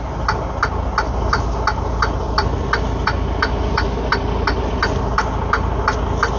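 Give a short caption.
A truck cab's turn-signal indicator ticking steadily over the low rumble of the idling engine.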